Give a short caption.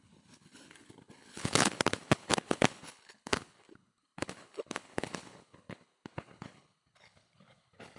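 Hand-stitching a shoe sole: needle and thread drawn through the rubber sole and leather upper, a crackling rasp in several bursts with short pauses between.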